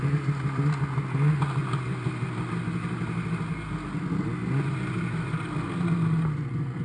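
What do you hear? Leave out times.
800cc two-stroke snowmobile engine running under way, holding a fairly steady pitch with wind and track rush, heard from on the sled; it grows gradually quieter.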